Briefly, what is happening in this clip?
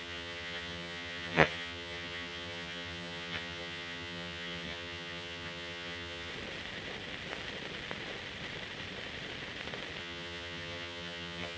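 Steady hiss with scattered sharp clicks and pops, the background noise of an old film transfer with no soundtrack.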